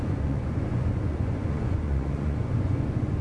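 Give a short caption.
Single-engine light airplane's engine and propeller running steadily, heard inside the cockpit as a constant low hum.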